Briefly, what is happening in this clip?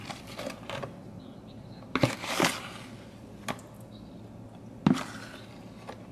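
Scattered knocks and clatters of kitchen items being handled and set down during food preparation: about half a dozen separate hits.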